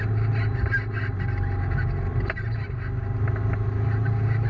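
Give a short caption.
Engine of a side-by-side UTV running as it drives a dirt trail, a steady loud drone whose pitch rises and falls a little with the throttle.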